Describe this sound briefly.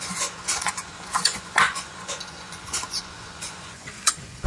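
Scattered clicks, taps and light knocks of hands handling small 3D-printed plastic parts on a plywood panel.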